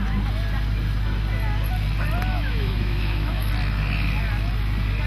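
A steady low rumble with faint, distant voices over it; no near sound stands out.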